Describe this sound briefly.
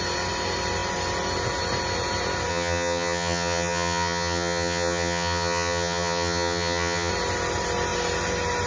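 Bissell PowerForce upright vacuum cleaner running steadily while its hose cleans the carpet.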